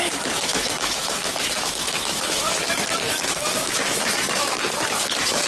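Several people running in army boots on a station platform: a rapid, irregular clatter of many footsteps.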